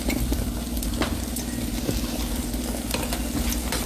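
Beaten eggs frying in a pan, a soft steady sizzle, with a few light clicks of a utensil.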